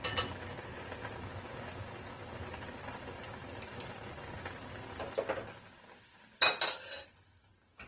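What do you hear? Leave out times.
Ramyeon boiling in a stainless steel pot with a steady bubbling hiss, stirred with metal chopsticks that clink sharply against the pot several times.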